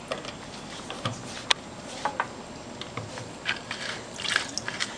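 Scattered light taps and clicks of glass beakers and bottles handled on a lab bench, with liquid poured into a glass beaker briefly about four seconds in.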